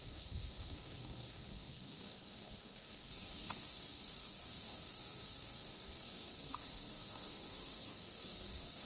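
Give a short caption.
A steady chorus of cicadas: a dense, unbroken high hiss that never lets up.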